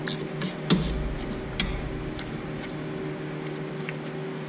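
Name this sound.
ratchet wrench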